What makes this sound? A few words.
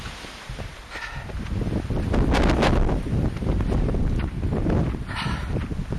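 wind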